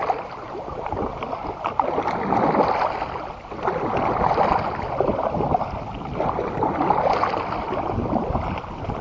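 Kayak paddle strokes splashing and pulling through river water, the water noise swelling every two to three seconds with each stroke.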